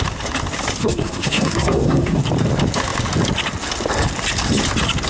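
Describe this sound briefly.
Downhill mountain bike ridden fast down a dirt forest trail: tyres rumbling over the ground, the bike clattering and knocking over bumps, with rushing wind on the microphone.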